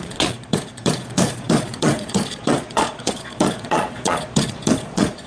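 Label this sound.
mortar and pestle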